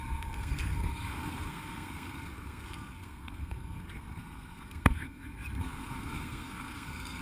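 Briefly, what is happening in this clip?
Wind rushing over the camera of a paraglider in flight: a steady low rumble that swells and eases with the gusts.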